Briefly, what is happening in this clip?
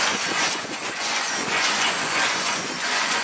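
1907 Baldwin 2-6-0 steam locomotive moving slowly past, with steam hissing and the wheels and running gear clattering over the rail joints.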